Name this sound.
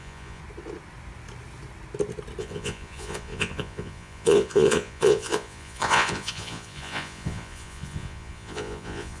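cordless drill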